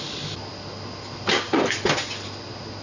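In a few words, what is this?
stamping press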